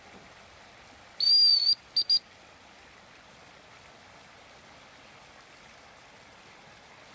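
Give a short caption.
Floodwater rushing steadily across a flooded road and churning white where it pours past a footbridge.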